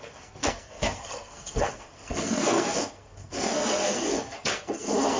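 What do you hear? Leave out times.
Carpet fitting by hand: scattered knocks and taps of tools against the floor.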